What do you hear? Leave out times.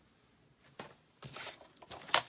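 White cardstock being picked up and handled.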